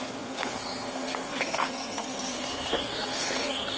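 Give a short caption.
Steady, high-pitched insect drone, like crickets or cicadas in tropical montane forest, holding at one pitch throughout. It is broken now and then by small clusters of faint, short high chirps and a few brief clicks.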